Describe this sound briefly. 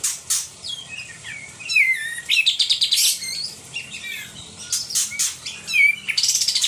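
Olive-winged bulbul (kapas tembak) singing loud and harsh.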